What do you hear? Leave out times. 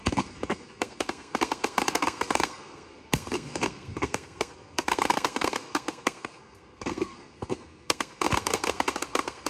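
Aerial fireworks display.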